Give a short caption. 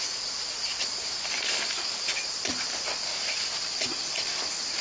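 A steady high-pitched chorus of insects, with scattered short scrapes and knocks of a small shovel digging into soil.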